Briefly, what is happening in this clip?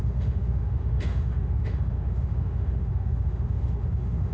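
Cabin noise of a bus at steady cruise: its Cummins ISL straight-six diesel running under a steady low rumble with a faint steady hum.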